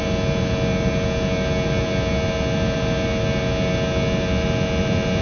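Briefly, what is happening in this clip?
Cabin noise of an Airbus A319 in flight: a steady engine drone heard from inside the cabin. It is a dense low rumble with several steady hum tones above it, unchanging throughout.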